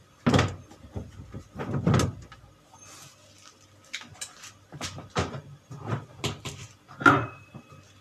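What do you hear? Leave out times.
Irregular plastic knocks and thumps as a twin-tub washing machine's spin tub and its dryer motor are lifted and pushed back down to seat the motor.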